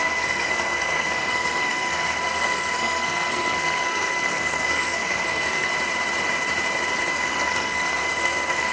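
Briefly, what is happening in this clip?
Steady aircraft noise heard from inside the cabin: an even, loud rush with two high steady whines.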